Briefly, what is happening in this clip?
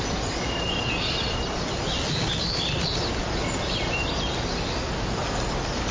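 Forest ambience.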